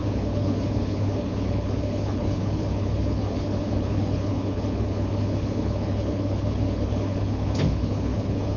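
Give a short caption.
Steady low hum with a few sharp clinks and knocks of a stainless-steel container being picked up and set down on a kitchen counter.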